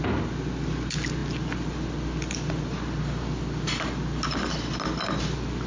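A few faint clicks and light taps, with a quick cluster of them about four and a half seconds in: a small plastic food-colouring squeeze bottle being handled as drops are squeezed out.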